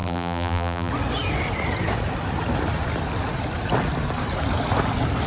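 Shallow river running over a gravel bed: a steady rushing, babbling wash of water. A faint high glide, falling in pitch, passes about one and a half seconds in.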